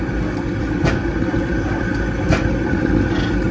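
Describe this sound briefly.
100 hp Chicago Pneumatic two-stroke semi-diesel stationary engine running, a steady low mechanical noise.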